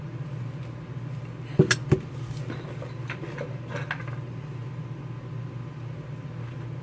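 Small metal objects clinking and knocking as they are handled: two sharp knocks about one and a half seconds in, then a few lighter clicks, over a steady low hum.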